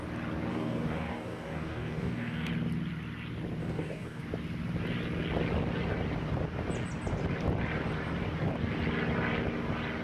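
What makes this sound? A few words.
engine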